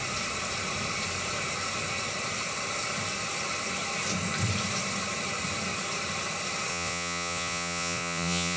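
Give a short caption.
Kitchen tap running steadily into the sink while hands are washed under it.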